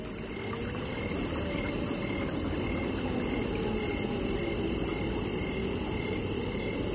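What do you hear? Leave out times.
Evening insect chorus of crickets: a steady high chirring.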